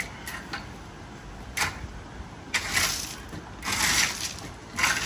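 Shovel scraping into loose crushed stone and tipping it into a wheelbarrow: gritty scoops of gravel about a second apart, four in all.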